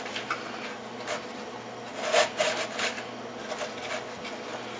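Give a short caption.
Hands pressing biscuit dough circles into the cups of a metal muffin tin: irregular light clicks and taps as fingers and the tin knock against the pan, with soft rubbing of dough between them.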